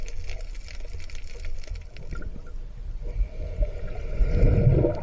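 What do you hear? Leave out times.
Underwater noise picked up through an action camera's waterproof housing as a diver swims: a low rumbling water wash with muffled knocks and gurgling.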